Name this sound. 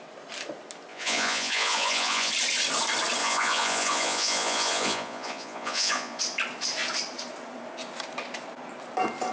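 kitchen sink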